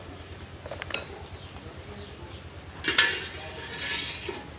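A wire skimmer clinking and scraping against an aluminium cooking pot while boiled eggs are lifted out and tipped into a clay bowl. There is a small knock about a second in and one loud, sharp clink about three seconds in.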